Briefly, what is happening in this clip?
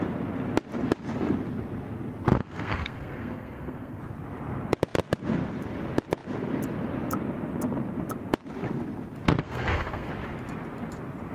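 Aerial fireworks shells bursting in quick succession: dozens of sharp reports over a continuous low rumble.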